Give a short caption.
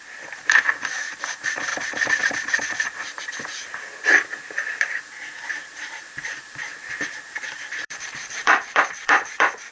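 Silicon carbide paper wrapped on a split pin rubbing inside a Triumph T120R connecting rod's new small-end bush, worked by hand, dressing the bush to fit the gudgeon pin: a run of quick, fine scratching strokes.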